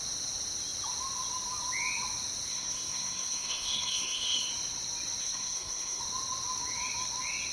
中路坑生態園區, Puli Township - Bird calls
in the morning, Bird calls, Dogs barking, Insect sounds
Zoom H2n MS+XY
Nantou County, Taiwan, June 2015